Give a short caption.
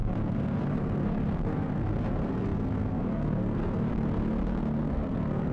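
Yamaha sport motorcycle's engine running steadily at cruising speed in fourth and fifth gear, heard under loud wind rush on the bike-mounted microphone.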